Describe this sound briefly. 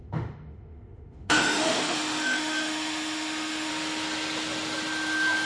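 Avid CNC router spindle running a wide surfacing bit across a slab: a steady high whine over the rush of cutting and dust extraction. The pitch of the whine jumps at several edits.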